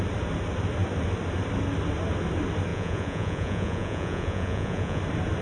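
Rice milling machine running steadily as it hulls paddy into rice: a loud, even mechanical noise with a low hum underneath.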